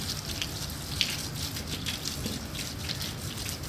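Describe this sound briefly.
Steady rain falling: an even hiss with the irregular patter of individual drops.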